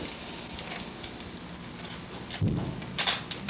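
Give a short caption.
A black ash basket rim being handled, bent and fitted to a basket top: scattered clicks and scrapes of the wood.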